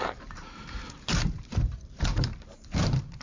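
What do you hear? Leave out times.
Rotten, termite-damaged wooden rim joist and framing being torn out by hand.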